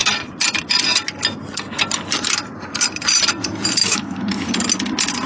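Heavy steel lifting chain clinking and rattling by hand as it is unhooked from an engine's lifting bracket: a quick, irregular run of sharp metal-on-metal clinks.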